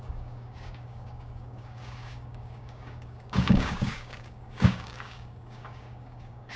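Groceries set down on a bamboo cutting board: a quick cluster of knocks with a rustle of the paper-wrapped bag about three and a half seconds in, then one sharp knock about a second later, over a steady low hum.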